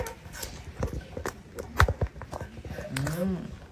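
Handling noise from a phone being moved and pressed against something: rubbing with a string of irregular knocks and clicks, the loudest knock about two seconds in.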